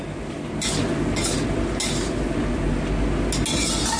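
Spatula stirring chicken wings and long beans in a stainless steel wok, with several short scraping strokes against the metal. A steady sizzle of simmering sauce runs underneath.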